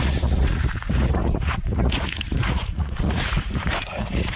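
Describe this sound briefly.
Wind buffeting a body-worn action camera's microphone, with footsteps on a dirt track.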